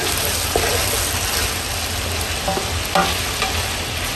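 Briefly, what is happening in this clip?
Chicken thighs sizzling as they brown in hot oil in a pot, with occasional sharp knocks of a utensil against the pot as the pieces are stirred and turned.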